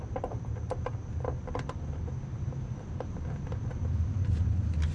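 Scattered light clicks and taps of hands handling a battery cable and plastic cable clips, over a steady low rumble.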